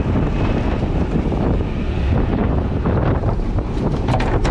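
Stormy wind buffeting the microphone, a dense, steady low rumble, with a couple of short sharp knocks near the end.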